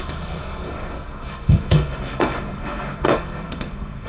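A handful of short knocks and clicks, the loudest pair about two seconds in, over a steady low room hum.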